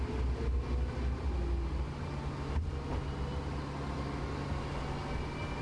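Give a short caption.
Diesel railcar running along the line, heard from inside the cab: a steady low engine drone with a whine that climbs slowly in pitch as the train gathers speed. A few sharp clicks stand out over it.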